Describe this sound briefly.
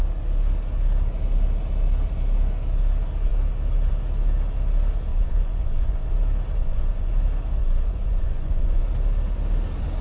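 Semi truck on the move.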